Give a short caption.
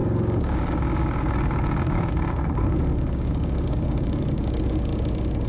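Motorcycle engine running under way over steady wind noise.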